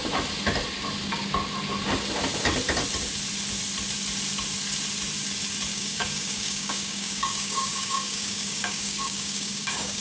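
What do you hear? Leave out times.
Peanuts being stirred in a hot pan with a spatula: a continuous sizzle with irregular scrapes and knocks of the spatula against the pan.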